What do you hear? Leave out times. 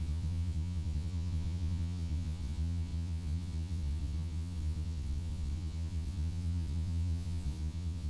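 Cessna 150's four-cylinder engine running at low power on final approach.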